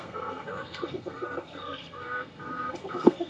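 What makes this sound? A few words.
chicken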